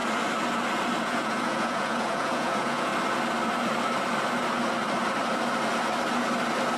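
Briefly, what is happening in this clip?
Electric hand dryer running continuously: a steady rush of blown air with a constant motor whine.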